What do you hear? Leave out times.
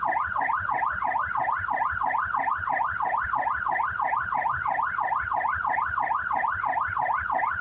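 Australian police car siren in yelp mode: a loud, unbroken wail that sweeps rapidly up and down in pitch, over and over.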